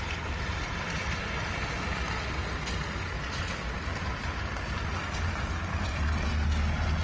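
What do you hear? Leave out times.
Wind buffeting the microphone outdoors.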